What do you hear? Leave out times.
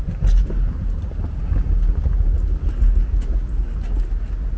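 Footsteps walking along a wooden boardwalk, steady footfalls over a low rumble.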